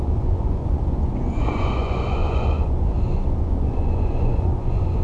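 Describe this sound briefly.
Steady low outdoor rumble.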